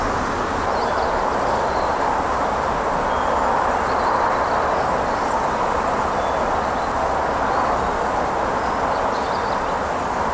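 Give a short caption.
Steady outdoor rushing noise, even throughout, with faint high bird chirps scattered through it.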